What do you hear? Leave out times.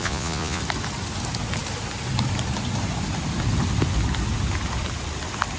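Rain falling on grass and pavement with a low rumble underneath, and stormwater splashing out of corrugated drain pipes into a catch basin.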